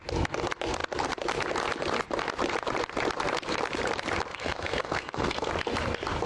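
Crowd applauding: a dense patter of many hands clapping, easing off near the end.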